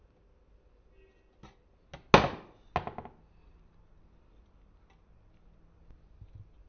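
Two knocks of a metal spoon against cookware while the pilaf topping is served, the first loud and sharp, the second weaker about half a second later.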